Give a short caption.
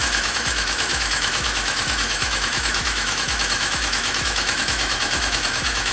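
Small homemade single-cylinder steam engine running fast on steam, making a rapid, even chuffing beat with each stroke of its valve and piston over a steady hiss.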